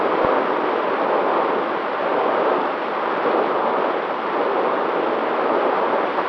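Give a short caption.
Steady rushing wind noise on an FPV aircraft's onboard camera microphone in flight, with a faint steady hum of the electric motor and propeller beneath it.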